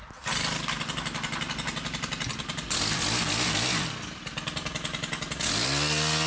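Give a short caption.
A small engine revving.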